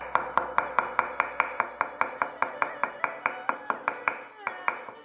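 Chinese cleaver chopping rapidly on a wooden cutting board, mincing food in quick even strokes, about six a second, that stop just before the end.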